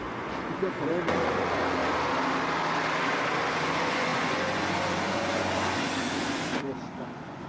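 A car passing close by on the street, heard as a steady stretch of engine and tyre noise. It starts abruptly about a second in and cuts off about a second before the end.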